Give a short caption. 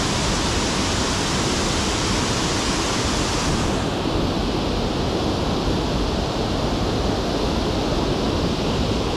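Waterfall pouring steadily, a loud, even rush of falling water.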